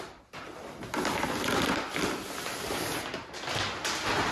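Packaging rustling and crinkling in irregular handling noises as the foam fuselage of a large RC warbird is unpacked.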